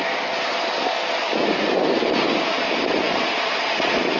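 A heavy vehicle engine running steadily. It gets louder and busier about halfway through, with a couple of short sharp knocks later on.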